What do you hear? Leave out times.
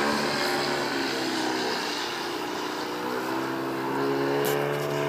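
Engine and propeller of a radio-controlled Sukhoi aerobatic model plane in flight. The engine note falls in pitch and fades as the plane draws away.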